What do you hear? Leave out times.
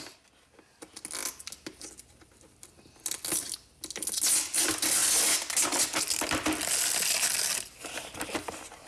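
A clear plastic test-lead case being worked open with both hands and the tape holding it shut pulled off, close to the microphone: irregular plastic clicks, clatters and scraping.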